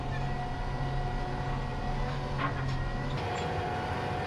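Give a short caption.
John Deere 8270R tractor's six-cylinder diesel running steadily under load while pulling a subsoiler through the field, heard first from inside the cab as a steady low drone.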